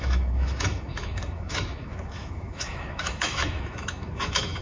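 Hex key working a mounting bolt into an aluminium extrusion frame: faint, irregular small metal clicks and ticks, with two slightly louder clicks past the middle.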